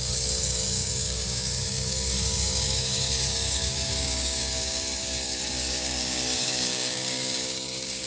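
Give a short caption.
Miniature live-steam traction engine running under its own steam, its little cylinder giving a fast, buzzing exhaust beat over a steady hiss of steam. The pitch of the buzz sags and picks up again a couple of times as its speed varies.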